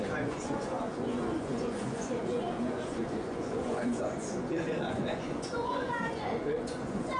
cologne, tram - Köln, tram
Tram ride from station Eifelstrasse to station Rudolfplatz. Tram changes to subway after 2 station.
recorded july 4th, 2008.
project: "hasenbrot - a private sound diary"
Cologne, Germany